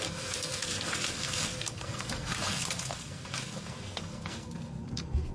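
Footsteps scrambling over rock: a run of irregular crunches and scrapes.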